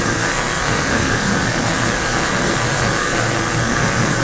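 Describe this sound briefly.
Steady hiss of background noise, even and unchanging, with no clicks or other events.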